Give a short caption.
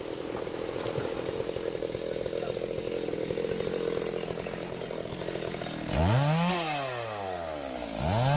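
Stihl chainsaw cutting into a teak trunk at full throttle.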